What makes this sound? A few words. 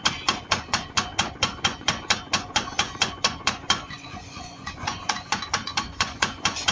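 power hammer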